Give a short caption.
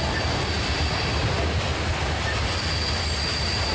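Freight cars, covered hoppers and tank cars, rolling past.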